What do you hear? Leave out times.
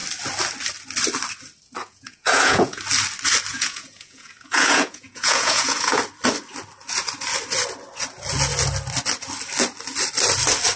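Thin clear plastic wrapping crinkling and tearing as it is cut with a box cutter and pulled open by hand. The rustling comes in irregular bursts, several of them louder.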